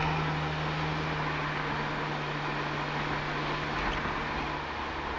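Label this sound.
car exhaust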